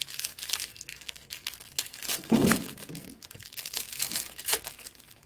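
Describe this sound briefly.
Foil trading-card pack wrappers being torn open and crinkled.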